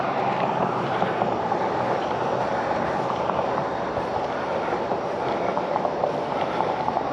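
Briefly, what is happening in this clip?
Mountain bike rolling slowly on a concrete sidewalk while pedalled uphill in its lowest gear: a steady noise of tyres and drivetrain with small scattered rattles and ticks.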